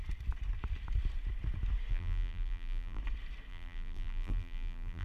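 Mountain bike riding fast down a loose dirt trail: a steady low wind rumble on the microphone, tyres rolling on dirt, and scattered short clicks and rattles from the bike over the bumps.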